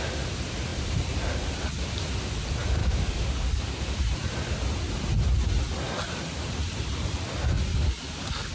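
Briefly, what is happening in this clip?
Irregular low rumbling of movement and handling noise on a body-worn camera microphone, with faint rustling and a few light clicks.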